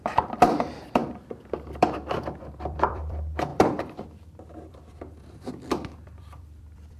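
Plastic footrest and nylon foot strap of a Concept2 Model D rowing machine being adjusted by hand: a run of irregular clicks, knocks and rubbing, busiest in the first four seconds, then a few light ticks.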